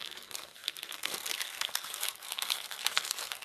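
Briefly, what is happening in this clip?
Close-up chewing and crunching of crispy fried tortilla elephant ear bites.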